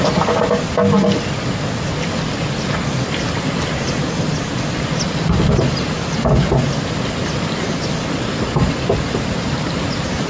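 A few light, irregular knocks and taps, the sharpest about a second in, then more around five and a half, six and a half and eight and a half seconds in. Faint high bird chirps sound now and then over a soft steady hiss.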